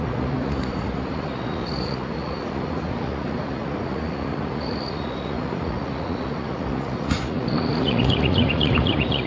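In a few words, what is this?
ambient noise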